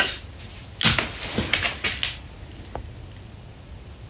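Light handling clicks and taps as hands move a small pen blank at the sander table: a sharper click about a second in, a few small ones after it, and a last faint tick later.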